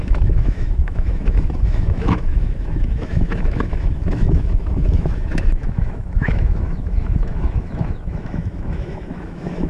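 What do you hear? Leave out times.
Mountain bike clattering and rattling over a rocky trail, with frequent knocks as the wheels and frame hit stones. Wind buffets the microphone as a steady low rumble.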